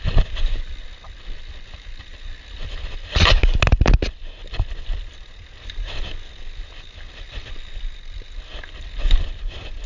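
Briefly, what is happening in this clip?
Fat bike ridden down dirt singletrack: the bike clatters and knocks over roots and bumps as the tyres roll on the trail.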